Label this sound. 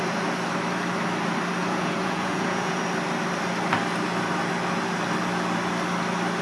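fan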